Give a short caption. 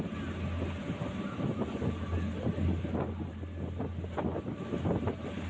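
A boat's engine droning steadily while under way, with the wake rushing and splashing alongside and wind buffeting the microphone in irregular gusts.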